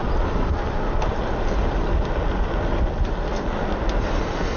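Wind buffeting the microphone of a camera on a moving electric bike, a loud, uneven rumble with the rolling noise of the ride beneath it.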